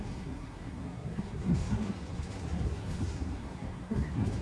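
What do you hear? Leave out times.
On board a Class 165 Networker Turbo diesel multiple unit under way.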